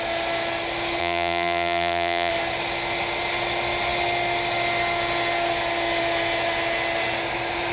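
Electric plunge router spinning a dovetail bit and cutting a sliding dovetail in thick wood: a steady, high-pitched motor whine that holds constant in pitch.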